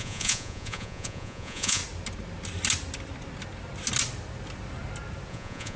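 Four sharp plastic clicks and snaps, with a few fainter ticks between, as the PS4 Slim's disc-drive eject mechanism is handled and a rubber band is hooked onto it.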